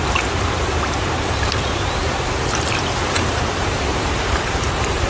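Water sloshing and dripping as rubber-gloved hands stir and lift sodden, fermenting fleece out of a tub of brown suint water, with a few small sharp drips and splashes.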